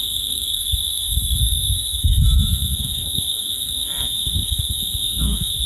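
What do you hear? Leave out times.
Forest ambience.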